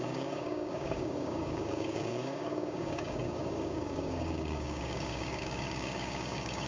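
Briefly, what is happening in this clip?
Pontiac GTO's LS2 V8 heard at the tailpipes through Kooks long-tube headers, catted mid-pipes and a Corsa Sport cat-back exhaust, just fired on a cold start: it flares and settles into a fast cold idle.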